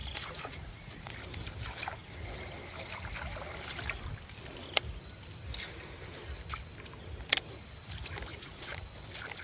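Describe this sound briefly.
Light water sloshing and trickling around a fishing kayak, with scattered small clicks and a few sharper ticks from handling the rod and reel, over a steady faint high-pitched whine.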